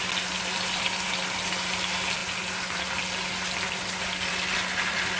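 Marinated chicken pieces sizzling and crackling in hot oil as they are laid into the pan one after another, the start of shallow-frying.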